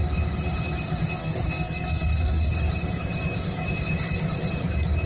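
Korean-built GMU-30 diesel locomotive idling: a steady low engine rumble with steady high-pitched whines over it.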